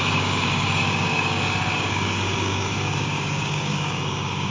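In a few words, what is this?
tractor engine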